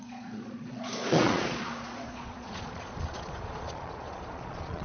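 Water splashing and sloshing in a swimming pool as a swimmer moves along its edge, with one louder splash about a second in, over a steady low hum.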